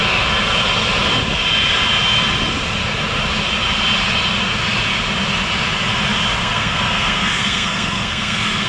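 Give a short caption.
Boeing 777-300ER's GE90 jet engines running steadily as the airliner taxis.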